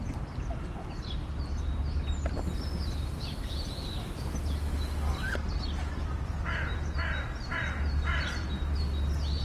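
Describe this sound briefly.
Mixed birds calling: many short high chirps throughout.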